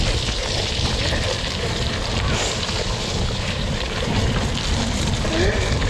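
Wind buffeting a GoPro action camera's microphone as it rides on a cyclocross bike at race speed: a steady, rough rumble.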